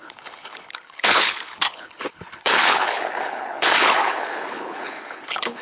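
Three shotgun shots a little over a second apart, the last two followed by a long fading echo.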